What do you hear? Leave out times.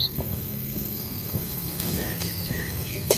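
Small forest birds chirping in short, scattered rising and falling calls over a steady low hum.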